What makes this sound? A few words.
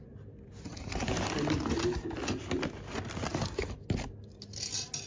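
paper bag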